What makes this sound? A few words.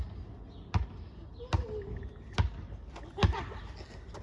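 basketball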